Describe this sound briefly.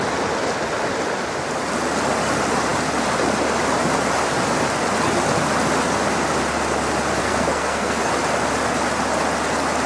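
Shallow, rocky trout stream rushing over a riffle of stones in a steady, even wash.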